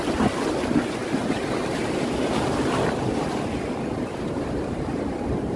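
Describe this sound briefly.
Shallow surf breaking and washing around the shore, with wind buffeting the microphone.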